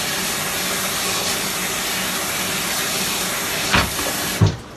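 Kitchen tap running steadily into the sink during hand washing, with two knocks about four seconds in; the water cuts off suddenly just after the second knock.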